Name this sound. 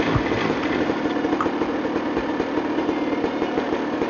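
dirt bike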